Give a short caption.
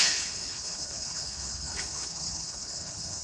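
Steady high-pitched chorus of insects.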